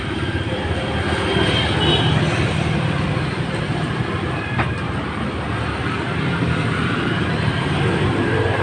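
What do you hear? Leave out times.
Road traffic going by.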